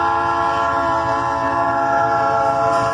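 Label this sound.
train horn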